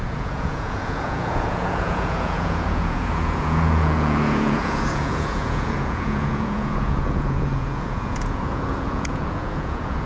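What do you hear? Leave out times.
Steady road traffic close by.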